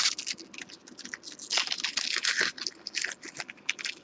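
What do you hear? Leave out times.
Foil wrapper of a 2013 Panini Select baseball card pack being torn open and peeled back by hand, crinkling and crackling in two bouts.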